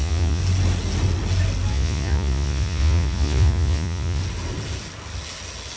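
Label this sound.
ship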